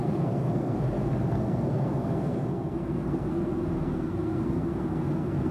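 Jet airliner cabin noise heard from a window seat: the steady rush of engines and airflow in cruise, with a constant low hum.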